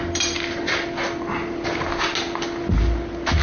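Hand tools clinking and knocking as they are picked up and handled at a workbench, in an irregular run of short clatters, over a steady low hum.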